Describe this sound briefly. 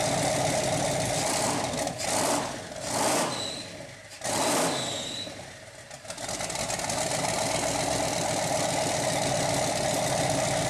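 Twin-turbo 5.2 L Magnum V8 with a big cam running on its first startup, with a choppy, loping idle.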